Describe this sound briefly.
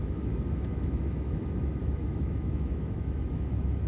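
Inside the cabin of an Airbus A320-216 during its takeoff roll and liftoff: the CFM56-5B engines at takeoff power give a loud, steady deep rumble with a faint thin whine held above it.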